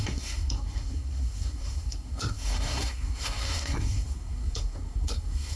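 Dial caliper jaw tips scratching rough layout lines into blued quarter-inch hex bar stock held in a lathe chuck that is turned by hand: a dozen or so faint, irregular ticks and short scrapes over a low hum.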